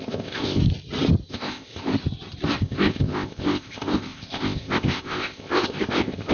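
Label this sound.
scrubbing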